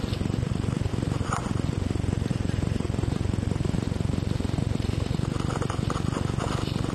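Steady low rumble of movement and wind on a body-worn camera's microphone, with a single sharp airsoft gun shot about one and a half seconds in.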